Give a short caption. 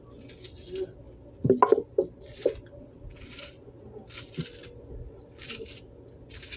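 Knife slicing through a raw onion held in the hand.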